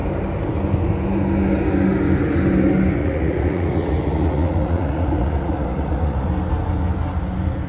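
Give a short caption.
Steady low rumble of distant road traffic.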